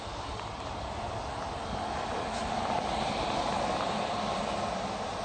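Goods train wagons rolling past on the adjacent track, a continuous rumble of steel wheels on rails that grows louder about two seconds in and eases near the end.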